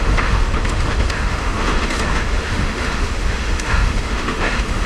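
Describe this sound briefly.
A mountain bike rolling fast down a dirt singletrack: wind buffeting the action-camera mic in a steady low rumble over the hiss of knobby tyres on dirt, with scattered small clicks and rattles from the bike over the rough trail.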